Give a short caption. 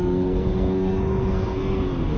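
Husqvarna FE 350 single-cylinder four-stroke enduro engine accelerating hard.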